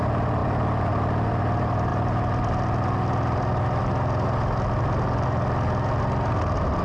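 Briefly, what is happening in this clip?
Harley-Davidson motorcycle V-twin engine running loudly and steadily, its pitch drifting slightly up and down.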